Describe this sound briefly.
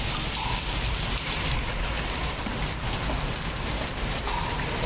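Heavy rain mixed with hail pelting a concrete rooftop and its walls: a dense, steady hiss of countless small impacts.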